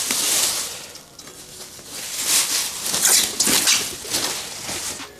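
Clear plastic protective sheet crinkling and rustling as it is pulled off a wire wheel, in bursts with a quieter gap in between; the loudest crackles come a little past the middle.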